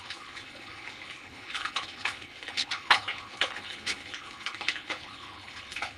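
Birds chirping in short, scattered calls, with a thin wavering call held underneath at times, over a faint steady background hiss.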